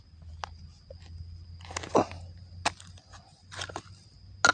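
Short crunches and knocks of a short-handled digging hoe breaking up soil around a large lump of rusted iron, about five scattered strikes, the loudest about two seconds in.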